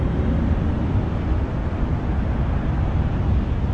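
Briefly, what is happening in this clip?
Car driving through town streets, a steady low engine and road rumble.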